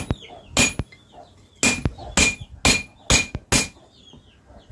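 Hand hammer forging a steel bearing outer race, stretching it out. Seven sharp, ringing metal blows: two in the first second, then five about half a second apart, stopping just before four seconds.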